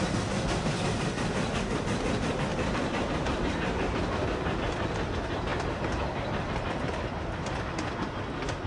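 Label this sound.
steam locomotive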